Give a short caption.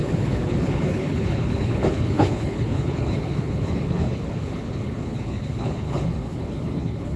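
Izuhakone Railway 7000 series electric train, a resistance-control set with TD cardan drive, pulling out of a station. Its traction motor whine rises in pitch as it accelerates, and the wheels click over rail joints.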